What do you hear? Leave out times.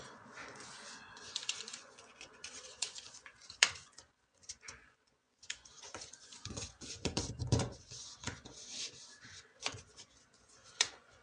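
A sheet of origami paper being folded and creased by hand: irregular rustling and crinkling with sharp little crackles as folds are pressed down.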